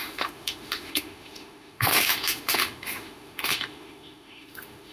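A person chewing food: wet mouth clicks and smacks, with a louder cluster about two seconds in that thins out toward the end.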